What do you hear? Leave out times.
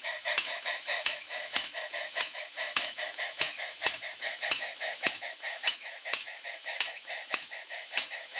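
Jensen 20G live-steam model engine running, with a steady steam hiss under an evenly repeating sharp metallic tapping from the belt-driven DIY model steam hammer.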